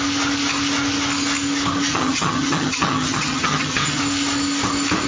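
A blacksmith's forge with its blower running: a steady motor hum and rush of air, with a few light metallic clinks and knocks from the tongs and iron, mostly around two to three seconds in and again about five seconds in.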